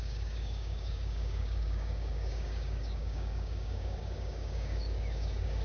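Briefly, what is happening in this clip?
Distant Bangladesh Railway diesel locomotive approaching at the head of an empty container freight train.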